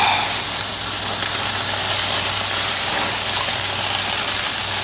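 Buttered chicken wings sizzling on a grill, a steady hiss that doesn't let up.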